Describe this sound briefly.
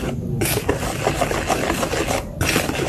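Wire whisk beating cake batter of flour and oil in a plastic basin: a rapid, scratchy swishing, with brief pauses now and then.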